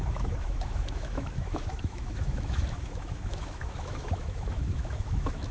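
Wind rumbling on the microphone, with small uneven splashes and ticks of water lapping against an inflatable pontoon boat's tubes.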